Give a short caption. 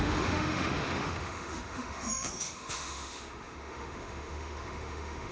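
Autocar ACX garbage truck's engine running and revving up.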